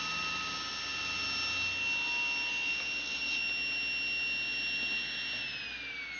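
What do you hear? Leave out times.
Table saw running with a steady high whine while a mahogany leg is fed through the blade on a tapering jig to cut a taper.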